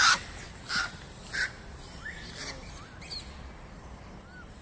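Animal calls: three loud, harsh calls evenly spaced about two thirds of a second apart in the first two seconds, then a few faint, short rising squeaky calls.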